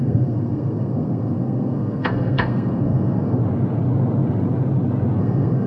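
Steady drone of a B-17 Flying Fortress's Wright Cyclone radial engines in flight, with two sharp clicks about two seconds in, less than half a second apart, as cockpit switches are thrown.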